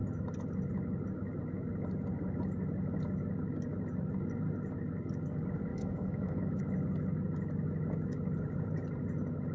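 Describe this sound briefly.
A 6.5-litre turbo-diesel V8 pickup, heard from inside the cab, running at a steady low drone while driving with a trailer in tow.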